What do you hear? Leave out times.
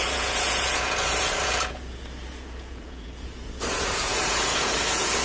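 Airbrush spraying acrylic paint onto a lure blank.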